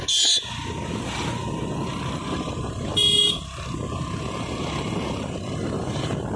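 Steady engine and road rumble of a moving vehicle on a road, with two short horn honks, one about half a second in and another about three seconds in.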